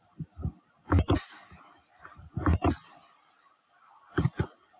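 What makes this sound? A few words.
computer keyboard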